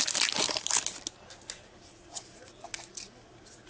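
A hockey card pack's foil wrapper crinkling and tearing as it is opened, in a quick run of rustles over the first second or so, then a few faint clicks as cards are handled.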